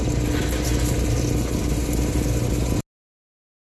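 Lapidary cabbing machine running, a steady motor hum with a low drone, before the stone is put to the 320-grit wheel. The sound cuts off suddenly about three seconds in.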